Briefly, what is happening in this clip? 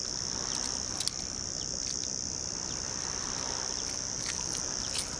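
A steady, high-pitched insect chorus over the noise of shallow water washing on sand.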